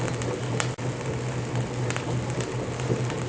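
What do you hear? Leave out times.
Homemade Stirling hot-air engine running steadily.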